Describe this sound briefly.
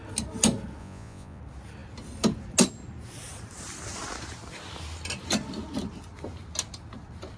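Sharp metal clicks and clunks, several spread through, from the John Deere Z225 zero-turn mower's motion-control levers being swung and latched into the park position.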